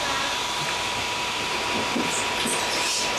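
Creality Ender-3 V2 3D printer running, with a faint steady whine that steps up to a higher pitch under half a second in, over a low even hum.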